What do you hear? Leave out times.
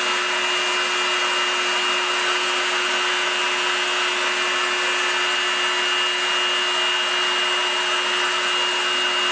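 Proxxon MF 70 mini milling machine under CNC control.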